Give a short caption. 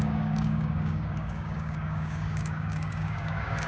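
A person chewing a mouthful of beef ravioli, with a spoon scraping and clicking in the MRE pouch, over a steady low hum.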